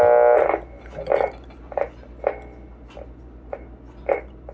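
Switching mechanism of a Marconiphone Type 32 radio receiver being worked: a brief held tone at the start, then a string of short clicks and pops about every half second to second.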